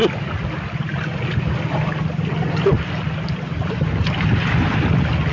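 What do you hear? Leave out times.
Wind buffeting the microphone: a steady low rumble, with a few brief small noises on top.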